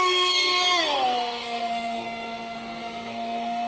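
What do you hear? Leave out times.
Whine of a Fasttech 2212/6 2700 Kv brushless outrunner motor driving a three-bladed 6x3 carbon prop on a small foam RC park jet in flight. The pitch shifts up and down several times.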